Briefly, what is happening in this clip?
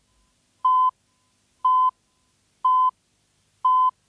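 Countdown beeps from a video tape leader.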